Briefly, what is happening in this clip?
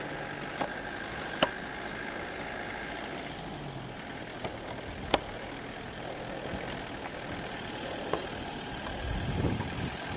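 Land Rover Defender engine running at low revs as the vehicle crawls slowly up a rutted dirt lane. A few sharp clicks are heard.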